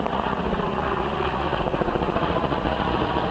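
Helicopter flying overhead, its rotor beating in a rapid, steady chop.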